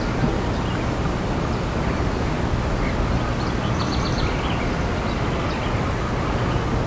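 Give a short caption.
Distant birds calling over steady low outdoor background noise.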